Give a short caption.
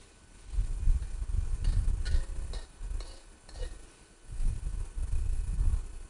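Metal ladle and wok spatula clinking and scraping against a wok, with scattered irregular clicks and a few dull knocks, while kimchi and rice cakes are stirred as their sauce cooks down.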